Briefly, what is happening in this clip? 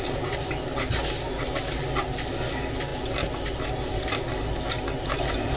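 A person chewing a mouthful of sub sandwich, faint wet mouth clicks over a steady low hum.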